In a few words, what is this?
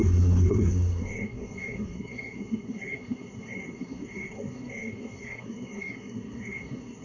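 hum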